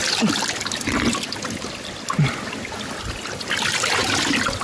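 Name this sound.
water fountain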